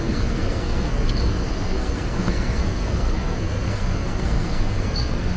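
Steady low rumble of a ceiling fan running, with the high, steady trill and occasional chirps of night insects.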